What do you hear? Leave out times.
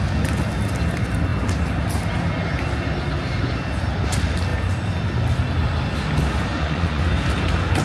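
Steady low rumble of city road traffic, with a few faint scattered clicks.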